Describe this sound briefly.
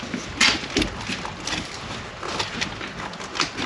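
Scattered sharp clicks and knocks of wiring-harness plugs being pushed into the back of a double-DIN car stereo.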